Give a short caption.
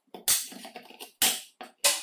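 Sharp clicks and snaps of hard plastic.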